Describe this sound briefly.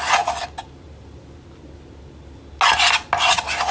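A thin plastic bag holding chicken pieces and potato starch crinkling as it is handled, in two bursts.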